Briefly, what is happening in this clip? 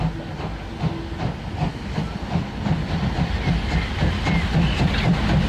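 Steam locomotive 50 3610-8, a two-cylinder DR class 50.35 2-10-0, working under steam as it passes.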